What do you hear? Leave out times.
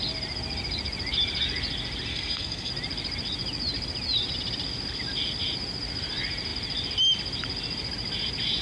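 Bush ambience.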